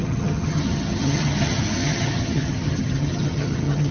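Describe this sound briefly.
Car driving on a wet street, heard from inside the cabin: a steady low rumble of engine and road noise, with a few brief hissing swells of tyres on the wet pavement.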